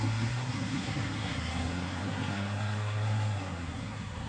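Car driving along at a steady speed: a steady low engine hum over tyre and road noise, easing slightly about three and a half seconds in.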